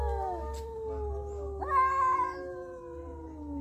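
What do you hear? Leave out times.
Two rival tomcats yowling at each other in a face-off: long, drawn-out, overlapping caterwauls that slide slowly down in pitch.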